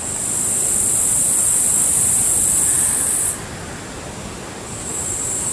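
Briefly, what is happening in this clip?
An insect's high, hissing buzz in two bouts.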